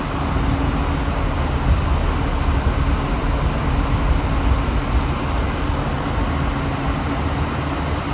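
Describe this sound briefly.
Iarnród Éireann 22000 Class diesel railcar running with a steady low engine hum and a constant drone.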